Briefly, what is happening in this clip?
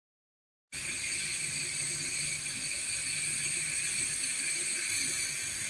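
Hot air rework station's nozzle blowing a steady hiss onto a freshly placed Wi-Fi chip to melt its solder.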